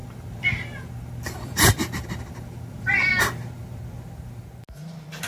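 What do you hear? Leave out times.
Domestic cat meowing at a closed door to have it opened.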